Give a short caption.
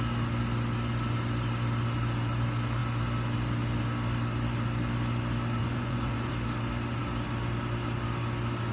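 A steady low mechanical hum, a motor running continuously with a few fixed tones in it.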